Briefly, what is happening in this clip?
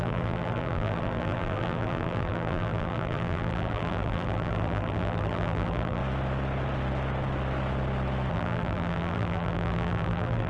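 Fordson Super Major tractor's four-cylinder diesel engine running steadily as the tractor drives along.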